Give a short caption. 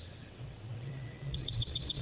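Small songbirds chirping and trilling in repeated phrases of quick notes, with short pauses between phrases.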